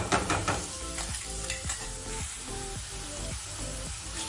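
Freshly ground garlic and herb paste sizzling in hot oil in a nonstick pan, stirred and scraped with a wooden spatula. A quick run of sharp clicks and knocks comes near the start.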